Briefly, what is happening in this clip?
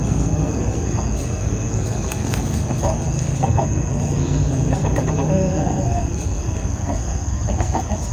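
Backyard chickens clucking softly a few times, short scattered calls over a steady high chirring of crickets.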